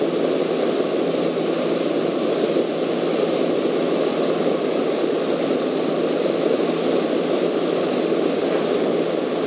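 Single-engine Cessna's piston engine and propeller running steadily in flight, heard from inside the cockpit as an even drone mixed with wind noise.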